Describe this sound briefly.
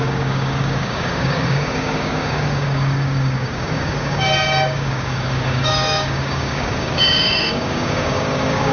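Classic cars' engines idling in a long queue.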